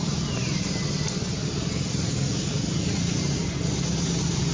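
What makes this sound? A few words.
traffic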